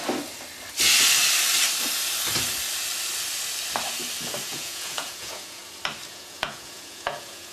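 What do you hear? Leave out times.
Chicken and garlic sizzling in oil in a frying pan as they are stirred, with sharp clicks and scrapes of the utensil against the pan.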